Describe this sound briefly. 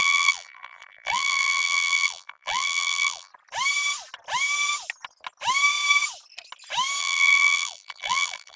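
Random orbital sander sanding wooden pieces, heard in about a dozen short runs that each start with a quick rise in pitch and stop abruptly.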